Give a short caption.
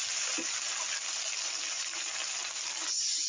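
Onions, green chillies and spice paste frying in hot oil in a metal wok, with a wooden spatula scraping and knocking against the pan.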